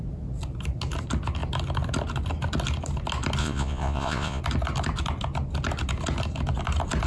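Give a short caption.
Typing on a JetVan custom mechanical keyboard fitted with Gateron Black Ink linear switches: a steady, fast run of keystroke clacks.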